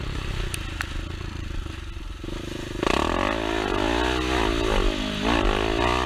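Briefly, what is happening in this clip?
KTM 525 XC dirt bike's four-stroke single-cylinder engine, ridden hard on a motocross track.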